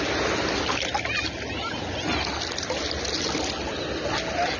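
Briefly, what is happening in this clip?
Water splashing and sloshing in shallow surf as a long-handled metal sand scoop is dug in, lifted and drained, with wading through the water.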